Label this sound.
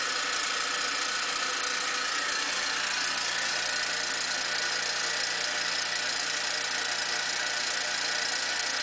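milling machine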